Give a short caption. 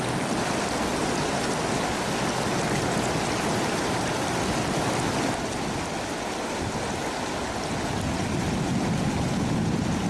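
River water rushing steadily through a riffle, a loud, continuous noise without a break.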